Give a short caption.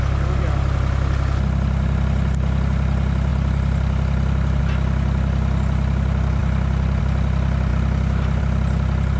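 Tractor engines running steadily.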